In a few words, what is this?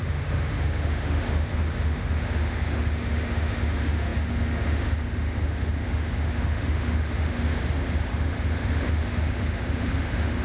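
boat engine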